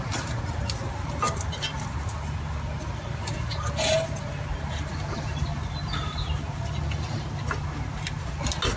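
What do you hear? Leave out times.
Scattered sharp clicks and metallic clinks of hand tools working on a car's brake assembly.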